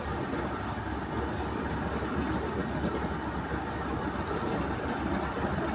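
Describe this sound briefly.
Passenger coaches rolling slowly along the track, a steady rumble of wheels on rail, with the Class 37 diesel locomotive's English Electric engine running at the head of the train.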